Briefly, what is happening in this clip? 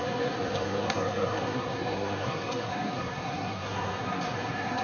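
Steady machinery drone with a constant hum tone, typical of running air-cooled chiller equipment.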